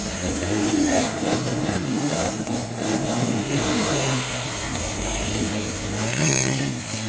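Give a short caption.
Off-road enduro motorcycle engine revving up and down over and over as the throttle is opened and closed while riding.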